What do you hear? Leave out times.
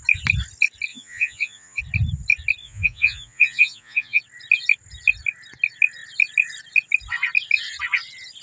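Quail calling.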